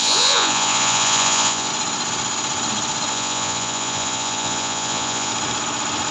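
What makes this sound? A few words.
impact wrench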